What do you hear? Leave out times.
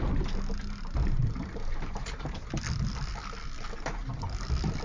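Wind and water noise aboard a small fishing boat, with scattered knocks.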